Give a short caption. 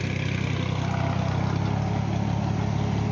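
Diesel tractor engine running steadily while pulling a seed planter across a field, heard close up from the driver's seat.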